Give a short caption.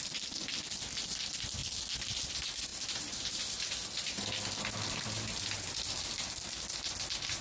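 Rain falling steadily onto wet brick paving: a constant hiss dense with close drop hits.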